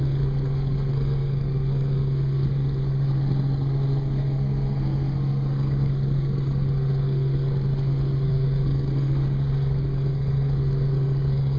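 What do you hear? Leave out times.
Piston-engine helicopter's engine and rotors heard from inside the cabin during lift-off and climb: a loud, steady drone with a strong low hum that never lets up.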